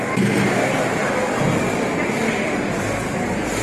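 A single sharp thump about a third of a second in, followed by a steady murmur of hall noise with faint voices.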